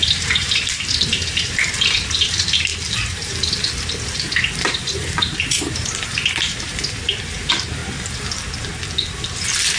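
Carrot cubes frying in oil in a wok, a steady sizzle with crackling spits, and a few sharp clicks of metal tongs against the wok.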